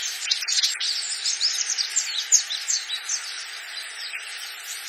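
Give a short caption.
Oriental reed warblers singing, rapid chattering phrases of quick repeated notes that come and go in bouts, over a faint steady background hiss.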